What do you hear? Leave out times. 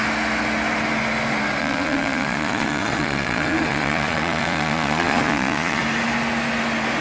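Case 770 backhoe loader's diesel engine running, its speed rising and falling as the machine is worked.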